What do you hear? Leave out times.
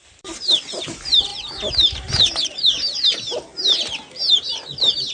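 Domestic chicks peeping.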